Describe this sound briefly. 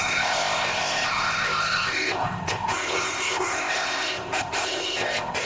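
Bus telolet horn, a set of air horns played as a quick tune of short stepped notes, sounding without a break as the coach passes, with its engine running underneath.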